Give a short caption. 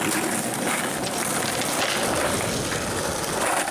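Skateboard wheels rolling on rough asphalt with a steady roar, broken now and then by sharp clacks of the board.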